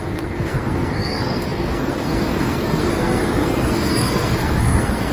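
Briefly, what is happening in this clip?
Street traffic: cars driving up and past on a city street, a steady low engine and tyre noise that swells a little as they come close. A few faint short high chirps sound over it.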